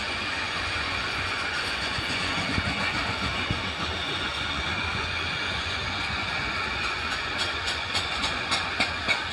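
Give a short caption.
Freight train of covered bogie coal hopper wagons rolling past: a steady rumble and rail noise.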